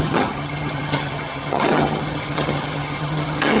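A door unlocked with a key and pushed open, with a clunk at the start and a couple of knocks after it, over a steady low hum.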